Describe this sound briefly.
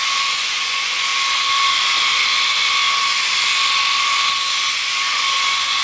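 Small electric Silverlit RC toy helicopter in flight: a steady high-pitched whine from its electric motors and spinning rotor.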